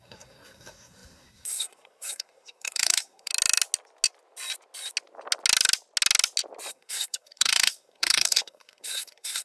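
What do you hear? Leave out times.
Cordless power driver sinking screws into the timber beams of the base, running in many short ratcheting bursts that stop and start throughout.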